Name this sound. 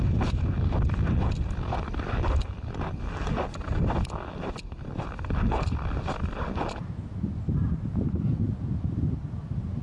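footsteps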